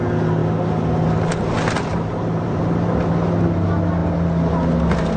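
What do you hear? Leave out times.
Orion VII hybrid-electric city bus running.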